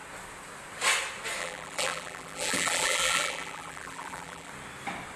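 Steel cooking pots and pans knocking against each other and the counter as they are handled: a few sharp knocks, then a longer, louder scraping clatter about three seconds in, and one more knock near the end.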